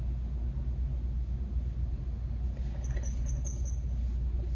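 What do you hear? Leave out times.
Steady low rumble of a running machine, even and unbroken.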